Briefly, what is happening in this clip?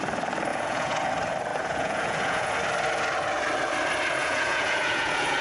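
Light single-engine helicopter (Eurocopter EC120 type) running and lifting off into a low hover, its turbine and rotor noise wavering in pitch as it moves.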